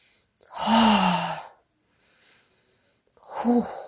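A woman's long, breathy sigh with a falling pitch about a second in, a sigh of pleasure at the strong scent of the lemon soap she is smelling. A short voiced 'oh' comes near the end.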